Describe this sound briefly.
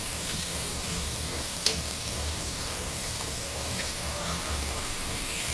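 Mathri deep-frying in hot oil in a kadhai: a steady sizzle.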